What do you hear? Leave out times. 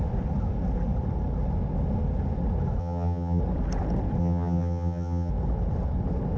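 Wind buffeting the microphone of a bicycle-mounted camera while riding along an asphalt road: a steady, loud low rumble that does not let up.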